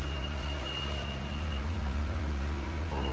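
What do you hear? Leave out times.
Construction-site machinery: a diesel engine running steadily.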